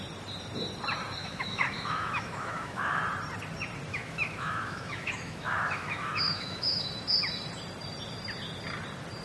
Tyneham, UK - Jackdaws, Rooks and Crows
Walking down to Warbarrow bay, with the sounds of the valley and the sea waves breaking in the background. Sony M10.
Wareham, UK, December 2016